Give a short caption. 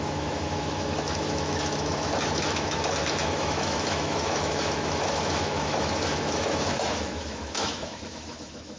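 Vertical cylinder honing machine running 600-grit CBN finish stones through an engine cylinder bore at very light pressure: a steady motor hum with a scratchy hiss from the stones.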